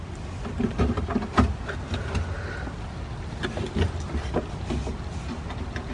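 Scattered light clicks and taps of plastic push-pin fasteners being handled and pressed into a plastic trim panel, over a low steady rumble.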